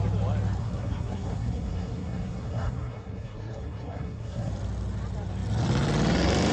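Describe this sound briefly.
Monster truck engine running steadily as the truck drives across the dirt field.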